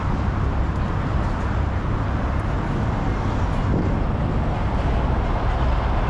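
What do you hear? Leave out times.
City street traffic noise.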